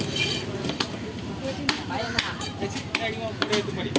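A heavy fish knife chopping into a trevally on a wooden chopping block: several sharp, irregularly spaced chops and knocks.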